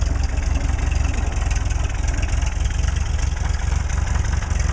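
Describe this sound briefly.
Old farm tractor engine running steadily with a fast, even low putter, heard close up.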